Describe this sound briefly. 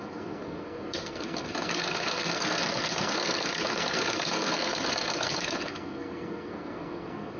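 Usha sewing machine stitching a folded cloth strip.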